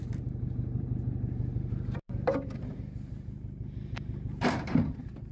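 A van engine idling with a low, even hum, and a short louder noise about four and a half seconds in.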